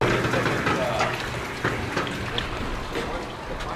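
Footsteps and a dog's paws tapping on an aluminium marina gangway: a run of light, irregular taps over outdoor ambience.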